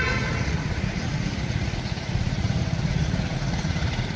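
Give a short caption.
Steady low rumble of an engine running.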